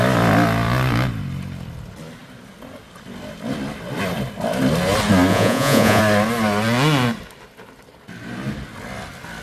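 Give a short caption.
Enduro dirt bike engines revving hard, the pitch swinging up and down with repeated bursts of throttle, in several loud spells with brief dips between them.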